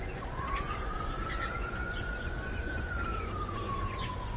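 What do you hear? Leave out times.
A faint siren wailing.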